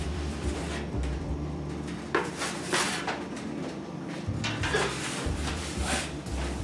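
Long-handled bread peel knocking and scraping against the oven's deck shelves and a wooden board as baked loaves are drawn out of a multi-deck bakery oven. It gives a few sharp clattering knocks, the loudest about two seconds in.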